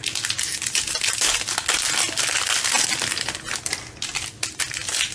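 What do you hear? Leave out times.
Foil trading-card pack wrappers crinkling and tearing as packs are ripped open, in repeated bursts with short pauses.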